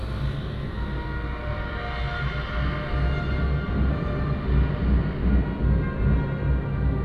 湖西村, Huxi Township - on the Road
In the street, Close to schools, Traffic Sound, Came the voice of the school orchestra
Husi Township, 202縣道, 21 October 2014